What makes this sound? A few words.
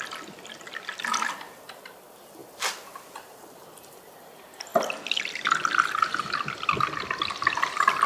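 pouring tea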